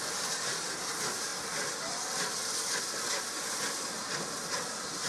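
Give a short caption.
Steam locomotive hauling a passenger train past, with a loud, steady hiss of steam escaping low around the engine's front and the running noise of the coaches on the rails.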